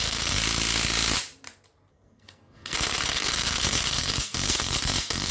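A 7.2 V cordless impact driver running with its hammer mechanism rattling in rapid impacts. It runs in two bursts: one that stops about a second in, and another from about two and a half seconds in to near the end.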